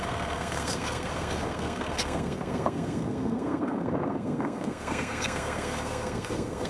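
Wind buffeting the microphone on the deck of a motor launch under way, over the launch's steady engine drone and the sea rushing past the hull.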